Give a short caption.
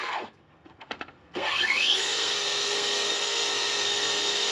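Cordless DeWalt 60V table saw motor winding down.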